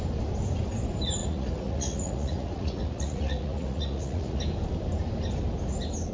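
Small birds chirping in short, scattered high calls over a steady low rumble, which eases off near the end.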